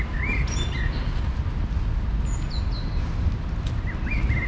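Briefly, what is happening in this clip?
Songbirds chirping and calling, short scattered notes throughout, over a steady low rumble.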